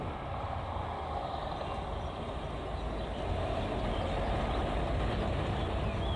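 Diesel shunting locomotive of a works railway running, a steady low engine rumble that grows louder from about halfway through.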